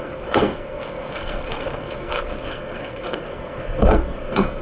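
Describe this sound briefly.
Small hard parts of a PC case being handled and fitted together during assembly: about ten irregular sharp clicks and taps.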